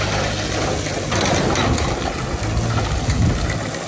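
Pickup truck towing an empty boat trailer up a launch ramp out of the water, its engine a steady low hum under the noise of water running off the trailer.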